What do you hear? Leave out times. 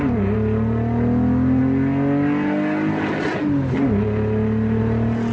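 BMW E30's M20 inline-six on individual throttle bodies idling steadily with a deep rumble while the throttle bodies are being synchronised.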